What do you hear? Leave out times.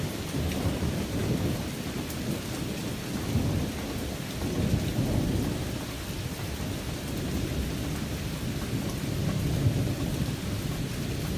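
Steady rain with thunder.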